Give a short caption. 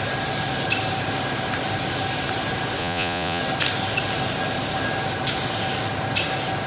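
DeVilbiss SRi Pro Lite gravity-feed spray gun hissing as it sprays a coat of clear leather lacquer.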